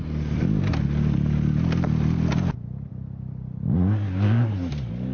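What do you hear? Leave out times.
BMW R 1250 GS's boxer-twin engine revving hard under acceleration, its pitch rising and falling with the throttle and gear changes.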